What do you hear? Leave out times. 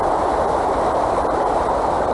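Flowing river water rushing steadily, with no breaks or distinct events.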